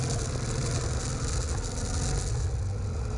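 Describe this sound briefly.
Dirt motorcycle running while riding a gravel road, heard from a bike-mounted camera with wind on the microphone.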